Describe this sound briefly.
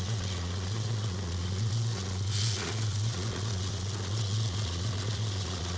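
Diesel locomotives of a BNSF freight train working past: a loud, steady, deep engine drone with a few sharp clanks from the wheels and cars.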